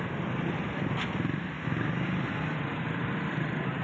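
Motorcycle engine running steadily at road speed, a low hum over a steady rush of wind and road noise, with a short click about a second in.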